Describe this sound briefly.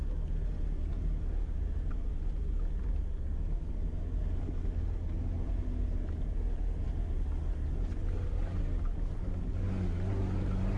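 Land Rover Defender 90's engine running steadily as it crawls along a rough dirt bush track, with a few light knocks from the vehicle.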